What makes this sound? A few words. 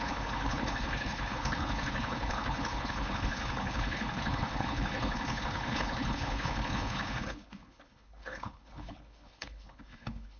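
sewing machine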